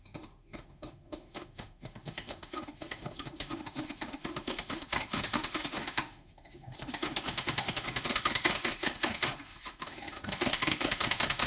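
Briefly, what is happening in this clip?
A utensil beating a flour mixture in a bowl, the harira's thickener being mixed.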